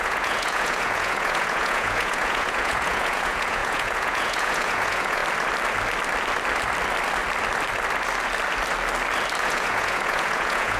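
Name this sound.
audience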